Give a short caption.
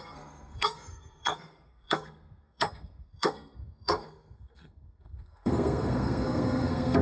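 Hammer striking steel on an excavator bucket's tooth as a broken tooth is replaced.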